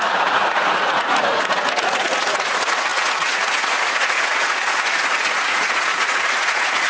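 Studio audience applauding, a dense, even clapping that holds at a steady level.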